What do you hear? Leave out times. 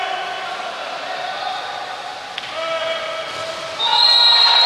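Live water polo sound echoing in an indoor pool hall: voices calling and shouting over splashing water.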